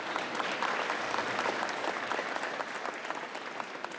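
Audience applauding, many hands clapping at once; the applause builds over the first second or so and tapers off toward the end.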